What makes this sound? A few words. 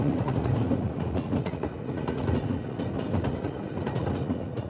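train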